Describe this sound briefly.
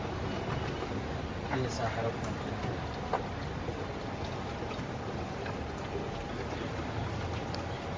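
Rented golf cart in motion: a steady low rumble of the ride.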